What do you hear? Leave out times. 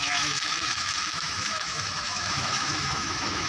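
Potato-dough balls deep-frying in hot oil, sizzling steadily with a few sharp pops.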